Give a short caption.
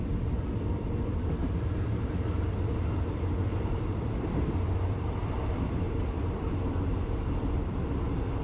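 Steady running noise of a moving Thai State Railway passenger train heard inside the carriage with its window open: an even, low rumble.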